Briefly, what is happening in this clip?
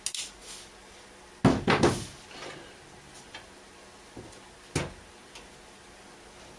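Wire strippers clamping and pulling insulation off power-supply wires: a handful of sharp metallic clicks and snaps.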